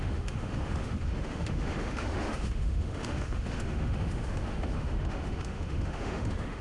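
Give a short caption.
Propain Rage Carbon downhill mountain bike ridden fast on a rough dirt trail, heard from a helmet camera: constant wind rush with the rattle and clatter of the bike over rocks.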